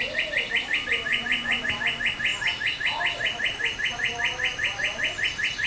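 Chickadee calling: a long, unbroken series of short, identical notes, about six a second.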